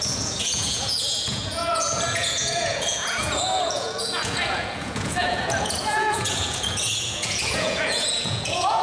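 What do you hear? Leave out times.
Indoor basketball game: the ball bouncing on the hardwood court and players' voices calling out, echoing in a large gym.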